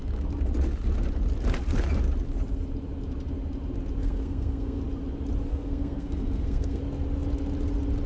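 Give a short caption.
Running van heard from inside the cabin.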